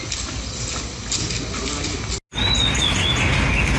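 Outdoor ambience: light footsteps on a paved path over a low background noise, then the sound cuts out briefly and a steadier low rumble comes in, with a short falling bird chirp about three seconds in.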